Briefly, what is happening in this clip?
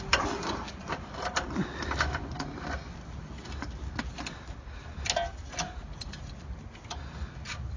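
Irregular metallic clicks and clinks as a steel suspension bolt and hand tools are worked against the lower control arm and spindle to line up the holes and feed the bolt through.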